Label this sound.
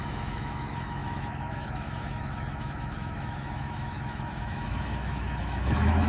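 car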